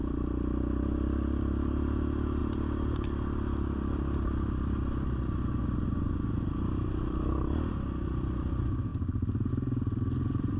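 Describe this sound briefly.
ATV engine running steadily under throttle, heard from on board while riding a rough dirt trail, with a few knocks and rattles from the machine over bumps.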